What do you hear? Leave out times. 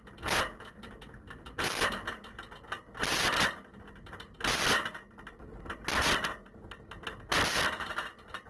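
Camera rattling loosely in a bicycle's basket as the bike rides along.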